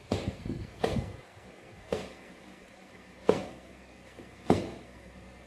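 Five sharp knocks, unevenly spaced over about five seconds, the first two closer together.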